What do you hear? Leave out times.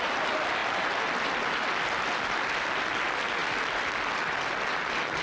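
A studio audience applauding steadily in response to a comedy gag.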